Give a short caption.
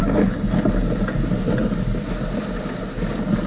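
Steady rushing and scraping of a dog sled gliding over packed snow behind its pulling team.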